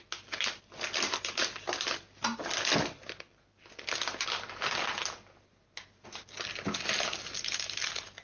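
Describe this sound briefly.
Plastic bags (shiny anti-static bags and small clear bags of parts) crinkling as they are handled and lifted out of a box, in irregular bursts with short pauses.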